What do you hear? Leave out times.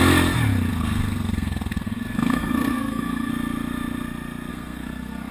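Yamaha Grizzly 550 ATV's single-cylinder four-stroke engine running at a steady pace.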